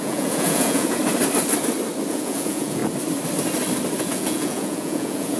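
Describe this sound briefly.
Freight train of oil tank cars rolling steadily past at close range: a continuous rumble of wheels on rail.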